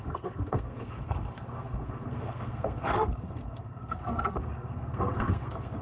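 Steady low rumble of wind and sea around a small wooden outrigger boat, with scattered knocks and one louder thud about three seconds in as the speared barracuda and the spear shaft through it are handled.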